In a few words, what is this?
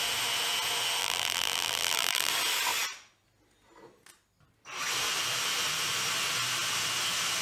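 cordless drill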